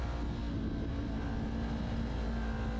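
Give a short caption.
Honda CB500F parallel-twin engine under way, its revs rising and falling through a run of bends.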